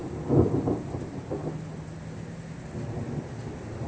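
Thunder rumbling, swelling to a louder peak about half a second in and then rolling on more softly.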